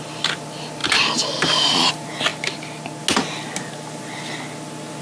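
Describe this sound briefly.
Computer keyboard being typed on: light, irregular key clicks.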